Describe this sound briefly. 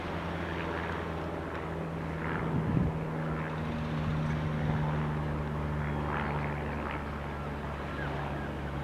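Battery-electric shunting locomotive running slowly, its traction motors giving a steady low hum.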